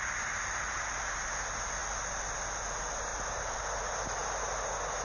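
Steady outdoor wind hiss with no pitch, with two faint ticks near the end.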